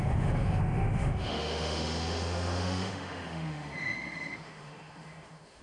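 Engine and cab rumble inside a moving old utility vehicle, cut off suddenly about one and a half seconds in, giving way to a fainter low steady hum that fades away.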